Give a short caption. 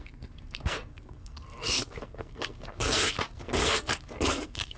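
Close-miked eating: jjapagetti black-bean noodles with spicy green onion kimchi slurped in and chewed wetly, with quick mouth smacks and clicks.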